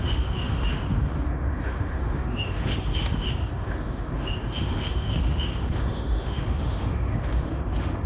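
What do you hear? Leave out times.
Tropical forest ambience: a steady high-pitched drone of insects, with a bird calling in quick runs of short, falling notes several times. A low rumble sits underneath.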